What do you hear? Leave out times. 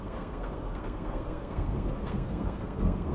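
Stockholm metro train running on the rails: a steady low rumble and rattle.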